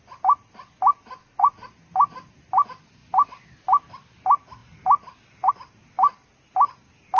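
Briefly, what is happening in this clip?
White-breasted waterhen call.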